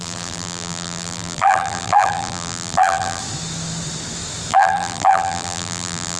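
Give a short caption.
Mountain Feist squirrel dog barking at a tree, treeing a squirrel: short, sharp barks in clusters of three, two and three, with a fainter single bark between.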